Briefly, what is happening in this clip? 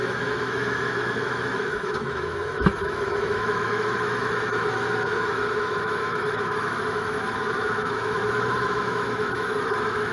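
Cummins 6BTA six-cylinder turbo diesel of a 1988 Franklin 170 cable skidder running at a steady throttle, heard from inside the open, screened cab.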